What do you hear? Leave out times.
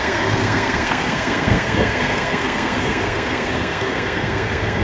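Heavy tow trucks' diesel engines idling steadily: a low, even hum with a thin steady tone above it.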